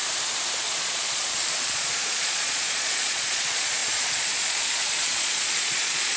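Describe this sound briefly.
Small waterfall: a thin stream of water running and splashing down a steep rock face, a steady hiss.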